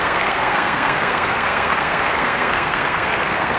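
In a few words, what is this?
audience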